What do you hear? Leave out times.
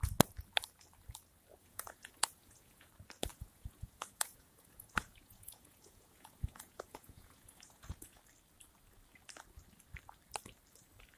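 Light rain.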